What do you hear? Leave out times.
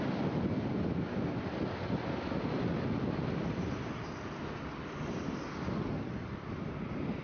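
Riding a scooter in traffic.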